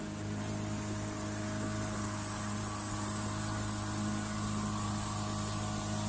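Small boat's motor running at steady revs: an even, low hum that swells a little just after the start.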